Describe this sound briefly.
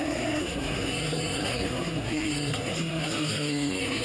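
Ginetta G50 race car's V6 engine heard from inside the car, pulling hard through the gears.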